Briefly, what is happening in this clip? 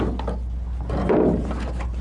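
Irregular rustling and scuffing as a fabric blood-pressure cuff is handled and wrapped around a person's upper arm.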